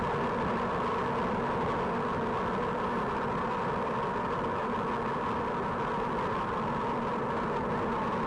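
Car engine running steadily at low speed with road noise, heard from inside the car's cabin: a constant, even hum.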